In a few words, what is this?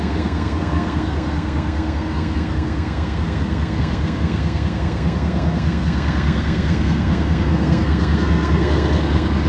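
diesel locomotive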